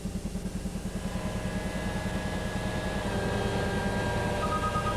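Pierce quint fire truck's engine running, speeding up from low idle to high idle after the high idle switch is thrown, growing louder over the first few seconds and then holding steady. A fast repeating high tone starts near the end.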